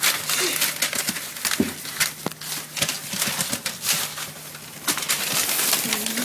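English bulldog puppies scrambling and wrestling on newspaper: the paper crinkles and rustles, with many small clicks and scratches from paws and claws, and a short puppy grunt about five and a half seconds in.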